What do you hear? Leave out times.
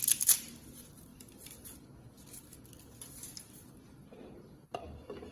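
Kitchen chores: dishes and utensils knocking and clinking now and then, with a few short stretches of splashing or rushing noise.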